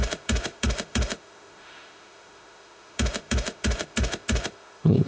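Online video slot's reel-stop clicks: two quick runs of about seven even clicks, each as a free spin's reels land in turn.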